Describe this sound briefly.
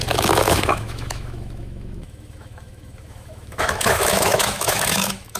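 A car tyre rolling over and crushing packaged snacks and a plastic toy truck: several bursts of crunching, crackling and snapping.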